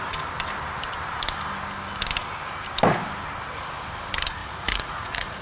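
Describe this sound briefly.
Hand ratchet wrench clicking in short runs of strokes as the bolts of an NV4500 transmission's input shaft retaining collar are run down in a crisscross pattern.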